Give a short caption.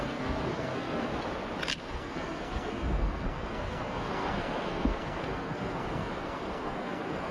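Rushing whitewater of a river rapid, with wind buffeting the microphone.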